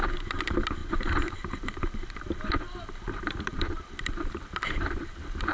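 Footsteps splashing and squelching through running water and mud, with water running over rocks and many small irregular knocks. One sharper knock comes about two and a half seconds in.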